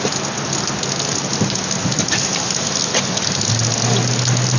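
Rain pattering, an even hiss with scattered drips and ticks. A low steady hum joins it about three and a half seconds in.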